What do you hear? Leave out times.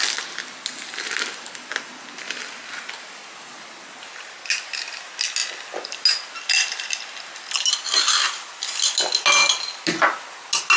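Eating sounds.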